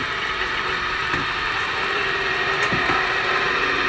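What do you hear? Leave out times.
HO-scale Walthers powered crane running forward under DCC control, its small electric motor and gearing giving a steady whir, with a few faint clicks as the cars roll along the track.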